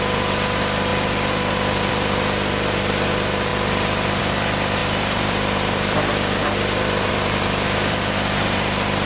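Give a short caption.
Steady loud hiss with a constant hum of several fixed tones underneath, unchanging.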